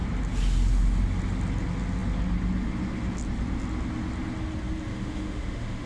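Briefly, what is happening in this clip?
Interior sound of a Solaris Urbino 12 city bus under way: engine and drivetrain running, with a whine that rises and falls as the bus drives.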